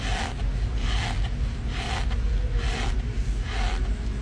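Mouth chewing a mouthful of dry cornstarch, a soft rasping crunch a little more than once a second, over a low steady hum.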